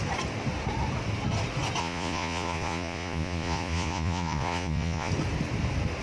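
Meat cleaver chopping pork belly into small pieces on a thick wooden chopping board: a run of repeated knocks of the blade through the meat into the wood.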